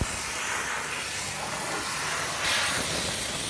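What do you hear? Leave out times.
Steam jetting from the trigger gun of an LPG-fired 12-bar steam car washer onto a car door: a loud, continuous hiss. It is broken by a few brief thuds.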